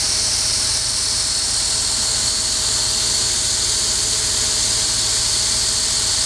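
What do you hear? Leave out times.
Small stainless-steel olive paste machine running steadily while it crushes olives into paste: an even, high-pitched whir with a constant tone and a low hum underneath.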